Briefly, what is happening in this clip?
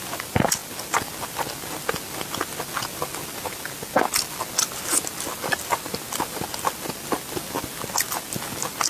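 Close-miked mouth sounds of a person eating soft, sticky braised pork belly: chewing with a stream of irregular wet clicks and smacks, a few of them louder.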